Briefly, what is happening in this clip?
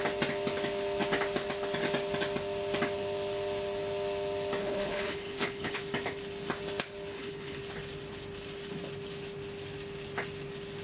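High-voltage arcs from a microwave oven transformer crackling irregularly through a plasma TV panel, with a steady electrical hum underneath.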